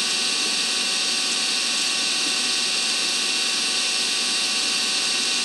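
Steady electrical hum and hiss, with several faint steady tones and no change or sudden sounds: the background noise of the recording during a pause in narration.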